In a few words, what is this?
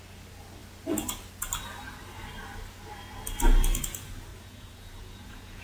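computer clicks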